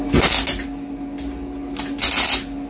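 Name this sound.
welder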